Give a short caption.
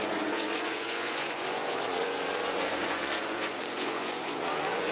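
Several race car engines lapping a road-course corner, revving up again and again in rising sweeps as the cars accelerate out of the turn and pass one another.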